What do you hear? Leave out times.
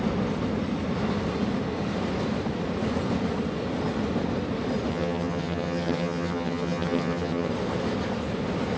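Container freight train's wagons rolling past on the rails: a steady rumble with clattering wheels and some wheel squeal.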